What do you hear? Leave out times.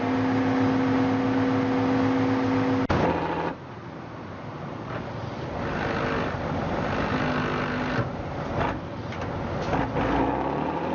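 Diesel engine of an eight-wheeled trial truck revving hard under load, its pitch rising and falling.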